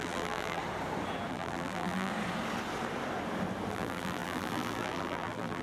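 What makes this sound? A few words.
road traffic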